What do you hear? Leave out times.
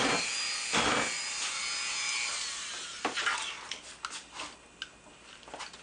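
Dremel rotary tool spinning at high speed over a hissing torch flame, driving a homemade soda-can jet engine turbine.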